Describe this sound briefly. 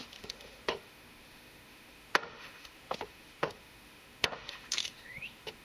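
A Brightleaf chopper, a large knife with a 13.5-inch blade, chopping through small-diameter dry, hard, dead sticks laid on a wooden block: a long run of sharp chops and cracks at uneven intervals, some in quick clusters.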